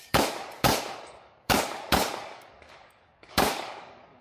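Six pistol shots from a Glock 22 in .40 S&W, fired roughly in pairs, each followed by a fading echo.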